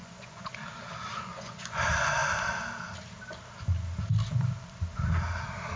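A man's long sigh close to the microphone about one and a half seconds in. Near the end come low thumps and rustling as the microphone is gripped and handled.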